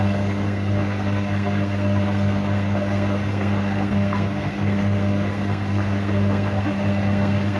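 Gorenje front-loading washing machine with an overloaded drum turning at speed, its motor and drum giving a steady low hum.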